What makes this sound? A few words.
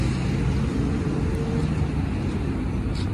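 traffic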